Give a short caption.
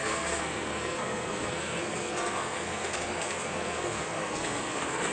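Interior noise of a Volvo Olympian 12 m double-decker bus heard from the upper deck.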